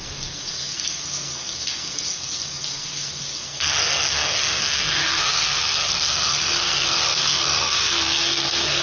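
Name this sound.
electric toothbrush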